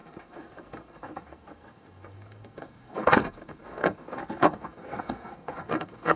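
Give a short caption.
Irregular clicks, knocks and rattles of plastic gauge cluster trim being handled on a 1991 Miata dashboard.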